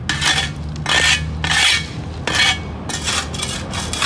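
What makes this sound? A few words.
dustpan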